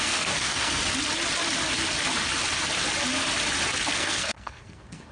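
Water pouring from inlet spouts into glass live-seafood display tanks, a steady splashing rush. It cuts off abruptly near the end, leaving only faint low background sound.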